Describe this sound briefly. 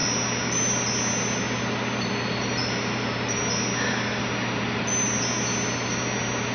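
Wind chime tinkling: irregular high, thin ringing notes, each fading slowly, over a steady low hum.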